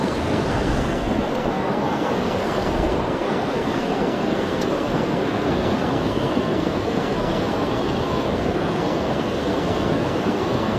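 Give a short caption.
Whitewater of river rapids rushing over rocks, heard up close and steady. It starts abruptly a moment in.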